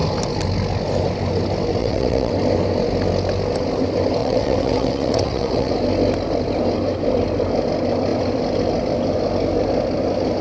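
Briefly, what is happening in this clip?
Motorboat's engine running steadily at low speed.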